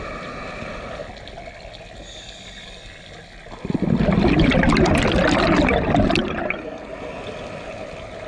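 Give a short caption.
Scuba diver breathing through a regulator underwater.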